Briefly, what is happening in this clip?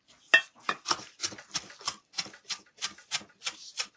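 Large kitchen knife rapidly chopping fresh parsley on a wooden cutting board.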